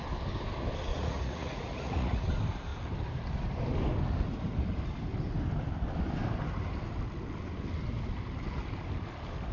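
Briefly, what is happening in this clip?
Wind buffeting the camera microphone in a steady low rumble, with surf washing against the jetty rocks.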